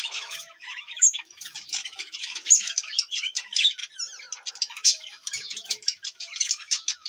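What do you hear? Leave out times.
A flock of budgerigars chattering, many high-pitched chirps and warbles overlapping without pause, swelling into louder spells, with a few soft low thumps.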